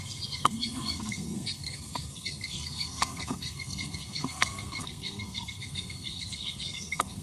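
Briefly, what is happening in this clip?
Outdoor ambience of steady high chirping, from insects or birds, with scattered sharp clicks.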